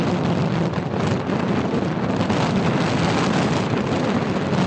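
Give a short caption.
Wind buffeting a phone's microphone.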